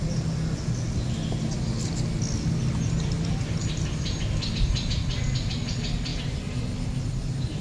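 Outdoor park ambience: a steady low hum of distant traffic, with a run of rapid, faint high-pitched chirping a few seconds in, lasting about three seconds.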